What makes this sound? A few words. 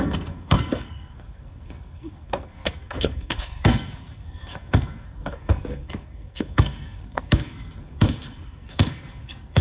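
basketball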